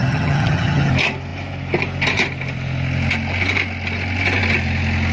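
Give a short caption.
Small tracked excavator's diesel engine running steadily, its pitch and load shifting as it digs the flooded paddy, with scattered knocks over it.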